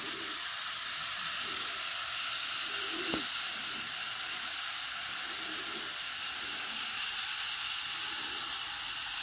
Sound effects > Natural elements and explosions
WATRFizz-Samsung Galaxy Smartphone, CU Antacid, Looped Nicholas Judy TDC
Antacid fizzing. Looped.